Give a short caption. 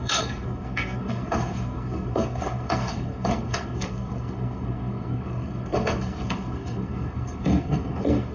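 Kitchen utensils clinking and scraping against a glass jar, a glass measuring cup and a stainless steel mixing bowl while baking ingredients are measured and mixed. The sharp knocks are scattered and irregular.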